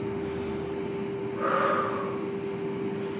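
A woman breathing out hard once, about one and a half seconds in, during a mountain-climber exercise, over a steady background hiss and hum.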